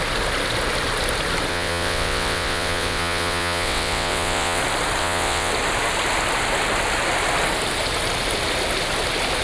Mudan River, Shuangxi Dist., New Taipei City - Stream
New Taipei City, Taiwan, 29 June 2012